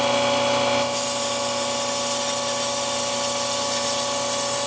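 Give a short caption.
Plasma cutter cutting through the welds of a steel loader bucket: a steady hiss of the cutting arc and air over a steady whine from the machine.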